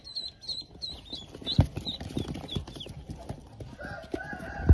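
Pekin ducklings peeping in rapid, high-pitched chirps that thin out after about two seconds, with a few dull knocks, the loudest just before the end. A lower, longer call from another bird begins about four seconds in.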